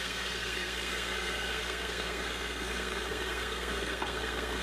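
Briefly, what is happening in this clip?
Truck-mounted borewell drilling rig and its diesel-driven air compressor running steadily during drilling.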